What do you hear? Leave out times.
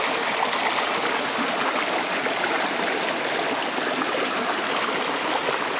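Shallow stream water running steadily over a clump of twigs and dead leaves, close by.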